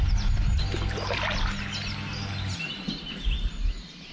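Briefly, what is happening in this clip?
Small birds singing from the riverbanks.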